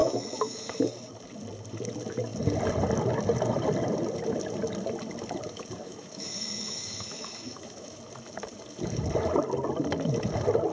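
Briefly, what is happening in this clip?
Scuba diver breathing through a regulator: a short hiss from the demand valve on each inhale.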